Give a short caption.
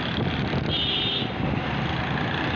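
Steady road traffic of cars, motorcycles and auto-rickshaws passing below, with several short horn toots scattered through.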